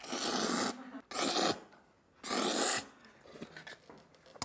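Noodles being slurped in hard, loud sucking draws: three long slurps about a second apart, then quieter small sips.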